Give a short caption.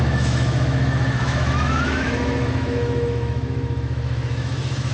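Long Island Rail Road DE30AC diesel-electric locomotive running past close by.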